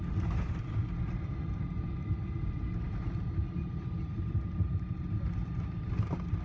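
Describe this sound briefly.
Cabin noise of a Boeing 777-300 airliner taxiing after landing: a loud, steady low rumble with a constant faint whine.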